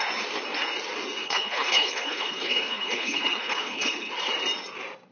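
Three stainless steel cups being slid and shuffled over a hard floor: continuous scraping with metallic ringing and clinks, stopping abruptly about five seconds in.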